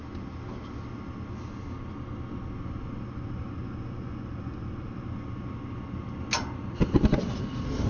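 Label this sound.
gas furnace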